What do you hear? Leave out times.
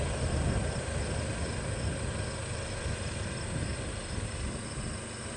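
A motor vehicle passing.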